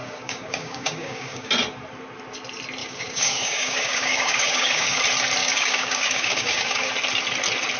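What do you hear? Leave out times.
An egg frying in hot oil in a kadai.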